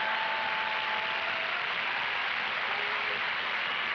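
Studio audience laughter running into steady applause, a dense even wash of noise.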